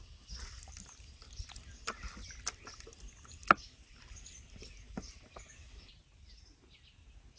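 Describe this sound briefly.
Hands squishing and slapping raw chicken drumsticks through a wet marinade in a metal bowl.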